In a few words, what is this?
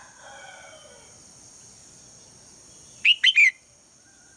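bulbul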